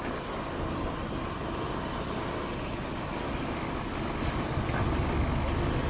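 Motor vehicle running on the road: a steady engine and road rumble that grows gradually louder, with a faint thin whine near the end.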